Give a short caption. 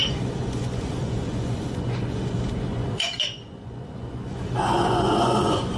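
Metal spoon clinking and scraping against a glass pizza-sauce jar as sauce is scooped out: a few sharp clinks with a short ring.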